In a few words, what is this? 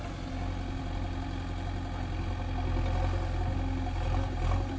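backhoe loader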